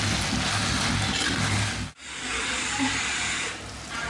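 Spoon stirring sliced onions, tomatoes and green chillies in a clay pot, with a faint sizzle and a few short scrapes. About two seconds in the sound drops off sharply and gives way to a fainter steady hiss from the steaming pot as its lid is lifted.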